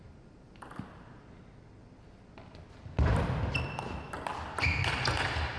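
Table tennis ball and paddles in play: a few faint clicks, then a loud sharp knock about three seconds in starts a rally of quick ball clicks on paddles and table, with a few short squeaks from the players' shoes on the floor.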